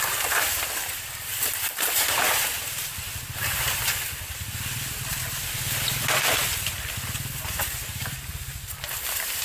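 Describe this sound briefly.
Irregular rustling and crackling of dry bamboo and leaves being handled or trodden on.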